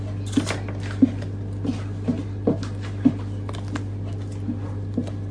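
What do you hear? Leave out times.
Spoon scraping and clicking against a glass mixing bowl while scooping thick cake batter.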